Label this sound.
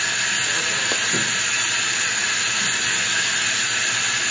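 hiss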